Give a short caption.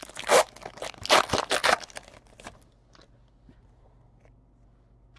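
Foil trading-card pack wrapper being torn open and crinkled.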